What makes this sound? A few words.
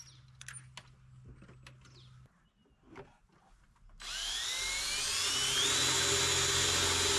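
drill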